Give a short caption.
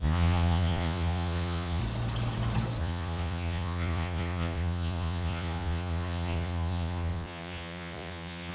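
Tap water running and splashing onto a wet stainless-steel work surface.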